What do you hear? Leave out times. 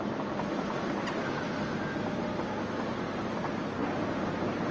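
Diesel engines of tracked excavators running with a steady hum.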